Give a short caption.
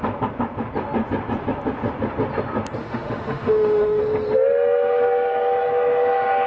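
Steam locomotive of a retro train working past.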